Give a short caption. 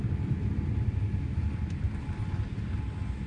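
Loud low rumble inside a Boeing 787 cabin during the landing rollout.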